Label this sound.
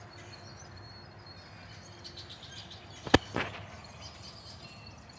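vehicle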